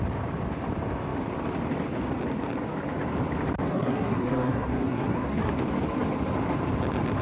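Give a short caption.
Diesel locomotive running at speed along the line, heard from beside its cab: a steady engine drone mixed with the noise of the train on the rails and rushing air.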